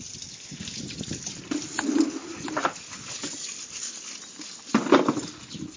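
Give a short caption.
Water running from a garden hose onto wet concrete, a steady hiss, with a few sharp knocks and clatters.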